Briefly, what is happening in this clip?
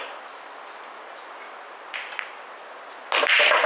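A 9-ball break shot.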